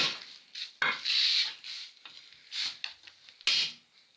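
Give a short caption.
Long-handled sledgehammer striking a steel angle wedged between a tubeless tyre's bead and a steel wheel rim: about seven sharp metallic clanks at uneven intervals, each ringing briefly. The tyre bead is being hammered off the rim by hand.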